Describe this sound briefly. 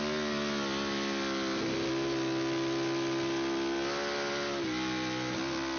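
Ducati Panigale V4 SP2's V4 engine through an Akrapovic slip-on exhaust, pulling under throttle.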